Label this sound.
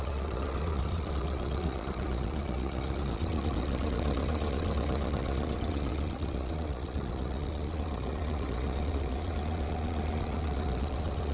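excavator engine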